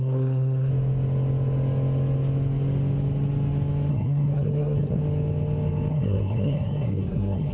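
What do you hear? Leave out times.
Turbocharged 4.0-litre V6 of a 2007 Ford Mustang running low and steady.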